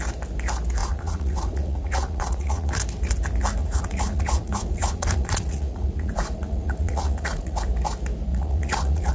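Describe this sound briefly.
Prairie dog gnawing and chewing a slice of raw Korean radish (mu): a quick, uneven run of small crisp crunching bites.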